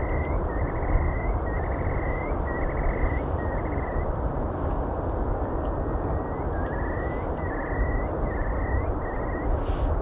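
Steady low rush of wind and sea on a rocky shore, with a bird repeating short, evenly spaced calls, about two a second, in two runs that stop about halfway through and again near the end.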